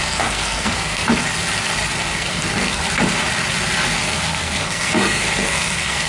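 Blended chilli spice paste sizzling as it fries in oil in a nonstick wok, stirred with a metal spatula, with a few sharp clicks of the spatula against the pan.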